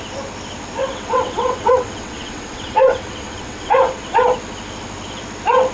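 A dog barking, a string of short barks starting about a second in, the loudest about three seconds in, over faint chirping of night insects.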